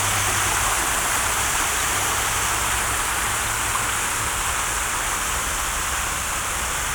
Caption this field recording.
short walk around fountain at Novi trg, Ljubljana. water sounds reflecting on things and walls around the fountain. weekday morning, not many people around. (Sony PCM D50, DPA4060)